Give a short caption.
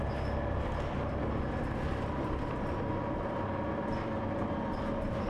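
Inside a New Flyer D40LF diesel transit bus under way: steady engine drone and road noise, with a steady whine above it.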